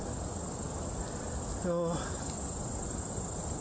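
Crickets chirping in one steady, high-pitched trill.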